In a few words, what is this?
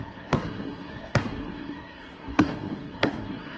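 fireworks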